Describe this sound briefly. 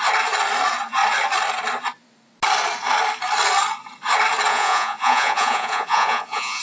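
Leopard's sawing call.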